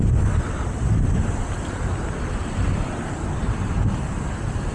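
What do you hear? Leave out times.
Wind buffeting the camera microphone: a low rumble that rises and falls in irregular gusts.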